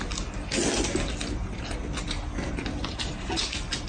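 Close-up eating sounds: a short slurp of noodles about a second in, then soft chewing and small clicks at the table.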